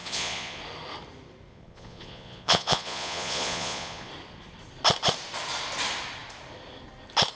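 Airsoft gun firing: five sharp cracks, in two quick pairs a couple of seconds apart and a single crack near the end, with swishing noise between them.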